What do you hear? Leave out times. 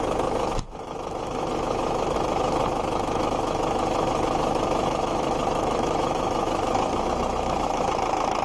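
Zetor Proxima 105 Plus tractor's four-cylinder diesel engine running steadily while driving, heard close up.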